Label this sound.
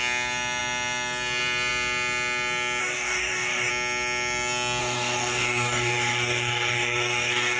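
hair clipper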